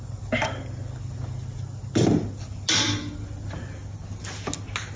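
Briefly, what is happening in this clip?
Metal tooling on a Serdi 60 seat-and-guide machine clinking and clunking as the cutter is fitted in the spindle: a few separate sharp knocks, some with a brief metallic ring, over a steady low hum.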